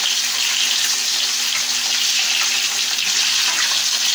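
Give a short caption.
Fish fillets frying in hot oil in a skillet: a steady sizzle and crackle.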